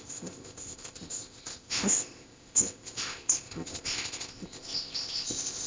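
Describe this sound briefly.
Small burrowing rodent gnawing sunflower seeds: quick, irregular cracking and crunching of the husks. Short high bird chirps sound in the background.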